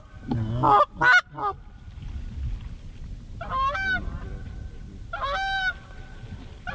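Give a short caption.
Canada goose honking.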